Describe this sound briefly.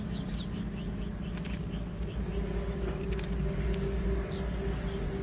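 Small birds chirping in short, high, repeated calls over a steady low rumble, with a few faint clicks.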